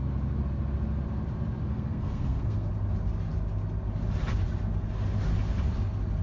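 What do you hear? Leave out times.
Scania N230UD OmniCity bus's diesel engine heard from inside the passenger saloon, running steadily under way.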